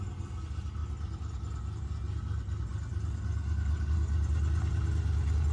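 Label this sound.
car engine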